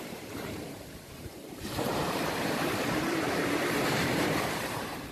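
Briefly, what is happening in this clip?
Small sea waves breaking and washing up a sandy beach.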